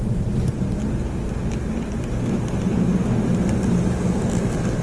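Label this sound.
model train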